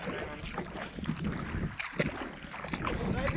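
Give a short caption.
Feet splashing through shallow water, with wind buffeting the microphone.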